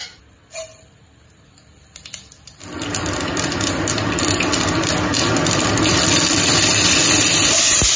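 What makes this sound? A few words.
frying food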